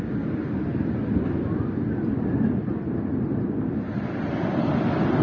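Sea surf: a steady rush of water, with a wave swelling louder about three and a half seconds in.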